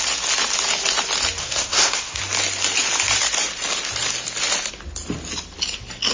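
Clear plastic bag crinkling and rustling in hands close to a clip-on lavalier microphone, a dense crackle for about five seconds, then thinning to sparse crinkles.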